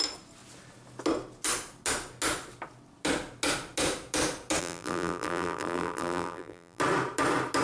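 A hammer strikes a metal tube driver again and again, driving a new bearing down onto a Toyota Corolla gearbox shaft. There are about twenty sharp metallic blows at a steady two to three a second, with a short break shortly before the end.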